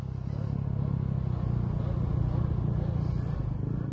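Motocross bike engine running with a low, steady drone as the bike moves away over the finish-line jump.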